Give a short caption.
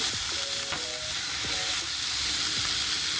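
Wagyu beef slices sizzling in a hot frying pan, a steady even hiss.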